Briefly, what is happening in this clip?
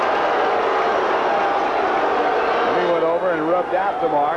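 Tennis stadium crowd talking and calling out all at once, a steady din of many voices.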